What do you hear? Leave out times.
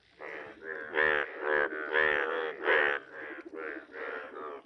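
Chorus of Indian bullfrogs (Hoplobatrachus tigerinus), the males' breeding calls: many overlapping croaks repeating rapidly.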